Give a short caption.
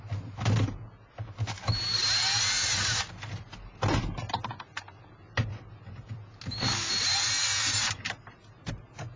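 Clicks and knocks of plastic dash trim being pulled off a 2008 Dodge Avenger's dash.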